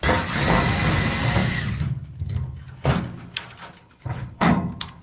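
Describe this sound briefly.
Cordless screwdriver backing out the screws that hold a fluorescent light ballast in the fixture pan.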